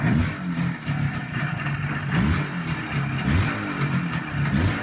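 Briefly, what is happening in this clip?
IZh Jupiter-5 two-stroke twin motorcycle engine idling with repeated short throttle blips, each a quick rise and fall in pitch.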